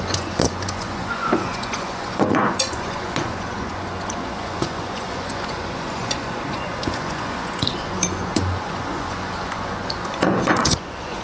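Scattered clinks and taps of cherries being picked from a dish over a glass bowl and eaten, with two louder bursts of clatter, about two and a half seconds in and near the end.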